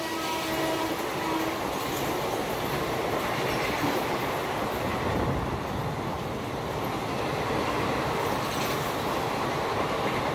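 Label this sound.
passing train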